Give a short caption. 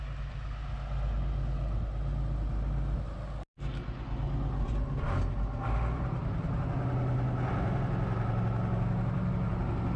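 Case tractor engine running steadily while pulling a spiked field aerator.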